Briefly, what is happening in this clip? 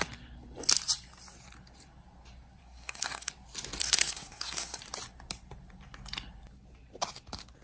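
Clear plastic sleeves holding postcards and sticker sheets crinkling and rustling as they are handled, in several short bursts.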